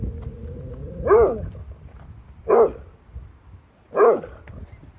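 German Shorthaired Pointer barking three times, single barks about a second and a half apart, at its own shadow on a wall.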